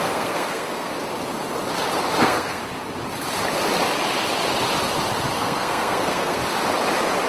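Ocean surf washing steadily, with a brief swell about two seconds in.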